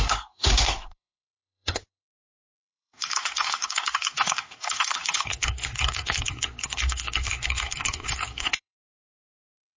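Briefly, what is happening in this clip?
Keyboard typing: rapid runs of key clicks in bursts with short breaks.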